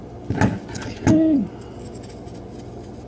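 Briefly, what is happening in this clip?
A small blade cutting the packing tape on a plastic coin tube.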